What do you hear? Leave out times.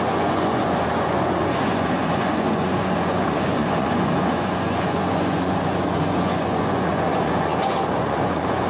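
Railway ballast tamping machine's diesel engine running steadily as the machine creeps along the track.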